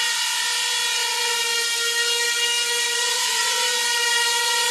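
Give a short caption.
Small coaxial-rotor copter hovering, its motors and two stacked rotors whining steadily at a nearly constant pitch that wavers slightly as it corrects its attitude.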